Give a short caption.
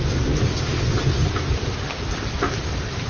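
Steady rain falling, an even hiss with scattered close drops ticking sharply.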